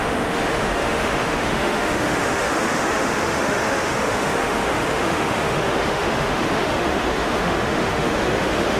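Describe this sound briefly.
River whitewater rushing steadily over rocks in a rapid, the river running high.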